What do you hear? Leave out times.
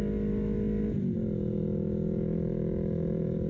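Sport motorcycle's engine running steadily at highway cruising speed, heard from on the bike, its pitch slowly climbing.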